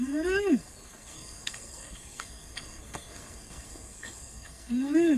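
A goose calling twice, about four and a half seconds apart: each call is a clear, drawn-out honk that rises then falls in pitch. Insects chirr steadily in the background.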